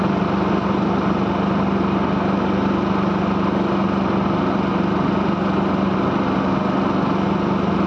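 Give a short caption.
Motor of a wooden river boat running steadily under way, a loud constant drone that holds the same pitch throughout.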